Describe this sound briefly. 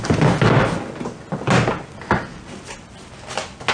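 Latches of a black hard plastic carrying case snapping open.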